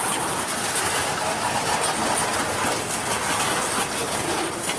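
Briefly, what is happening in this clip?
Freight train cars (covered hoppers and boxcars) rolling past close by: a steady rumble and hiss of steel wheels on rails, with repeated clicks as the wheels pass over rail joints.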